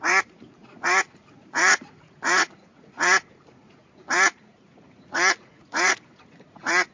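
A duck quacking: nine short quacks at a fairly even pace, roughly one a second.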